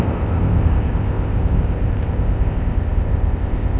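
Steady low rumble of a semi-truck's engine and tyres, heard from inside the cab while cruising at highway speed.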